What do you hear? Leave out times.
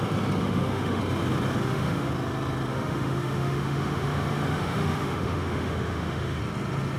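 Ducati Scrambler Desert Sled's air-cooled L-twin engine running steadily as the motorcycle rides along.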